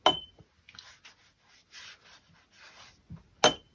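Two sharp clinks of a paintbrush against a glass water jar, each with a brief ring, one right at the start and one near the end. Between them comes faint soft brushing as the wet brush spreads water over the watercolour paper.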